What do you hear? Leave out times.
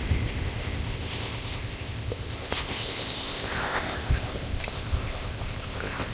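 Steady low rumble of wind on the microphone and the open sea, with a faint steady high-pitched hiss over it.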